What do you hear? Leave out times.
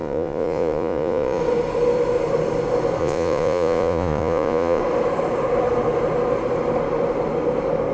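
Singapore Downtown Line metro train running, heard from inside the carriage: a steady rumble with a held hum.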